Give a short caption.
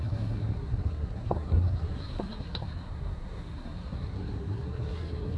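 Canoe under way with paddle strokes and water moving along the hull, over a steady low rumble of wind on the microphone.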